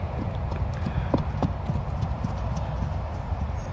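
Horse hooves striking dry dirt and turf as horses trot about a paddock: a few irregular hoofbeats in the first second and a half, over a steady low rumble.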